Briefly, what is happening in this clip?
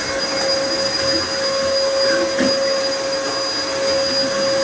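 Upright bagless vacuum cleaner running with a steady whine.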